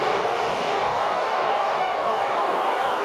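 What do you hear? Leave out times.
Electric trains passing through a station: an Odakyu 3000 series commuter EMU and a 50000 series VSE Romancecar limited express, with a steady loud rumble of wheels on rails and running gear.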